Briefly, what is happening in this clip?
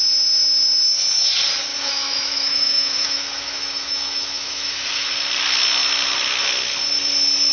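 Align T-Rex 600ESP electric radio-controlled helicopter running, with a steady high-pitched whine over the rush of the rotor blades.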